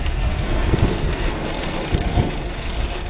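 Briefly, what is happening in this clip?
Cyclocross bike being ridden over a dirt course: a steady rumble of wind on the microphone and tyres on the ground, with scattered short knocks and rattles from the bike over bumps.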